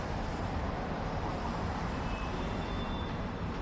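Steady hum of distant road traffic.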